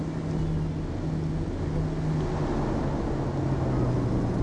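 Cabin noise of a DHC-6 Twin Otter rolling along the runway after landing: the steady drone of its two PT6A turboprop engines and propellers over a low rumble, the drone sinking slowly in pitch.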